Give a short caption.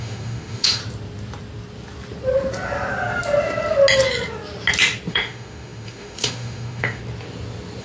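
Metal spoon clinking and scraping against a plate as cake is cut and scooped, in scattered sharp taps at irregular intervals.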